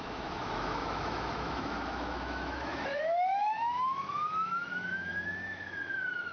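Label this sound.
fire engine siren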